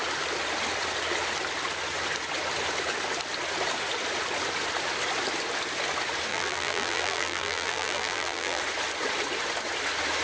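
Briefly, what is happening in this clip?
Fast-flowing forest stream: steady rushing of running water.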